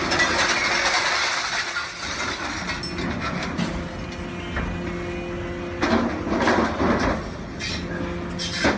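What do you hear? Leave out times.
Hydraulic scrap metal shear at work, with an excavator loading it: a steady machine hum runs throughout, and scrap steel clanks and crashes at irregular intervals as it is loaded and cut.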